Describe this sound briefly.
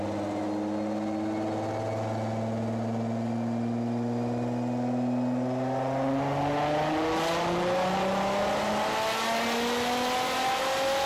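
Nissan GT-R R35's twin-turbo V6 running in gear on an all-wheel-drive dyno. It holds a steady note, blips up and down a few times.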